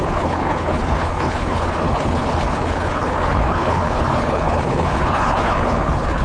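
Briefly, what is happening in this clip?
A 1994 Fiat Elba running at road speed, heard from inside the cabin: a steady engine hum with tyre and road noise.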